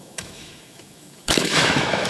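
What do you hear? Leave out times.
Trap shooting with shotguns.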